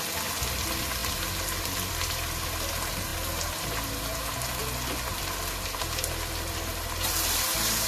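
Chopped onions sizzling as they fry in hot mustard oil in a kadhai, a steady hiss that grows louder near the end as the onions are stirred through the oil.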